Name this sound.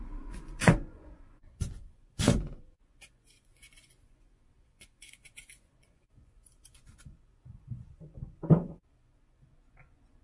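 water tap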